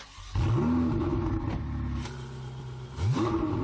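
An engine revving up twice, first about half a second in and again near the end, running steadily in between.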